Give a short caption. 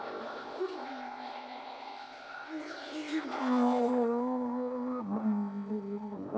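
Autobianchi A112 hill-climb car's four-cylinder engine revving hard as it comes up the course, its note rising and growing louder through the gears.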